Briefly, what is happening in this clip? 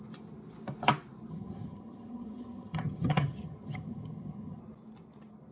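Small objects being handled and set down on a wooden desk: scattered light clicks and taps.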